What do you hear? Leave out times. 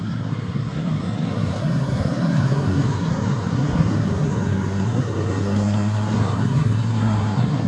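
An engine running steadily at low speed.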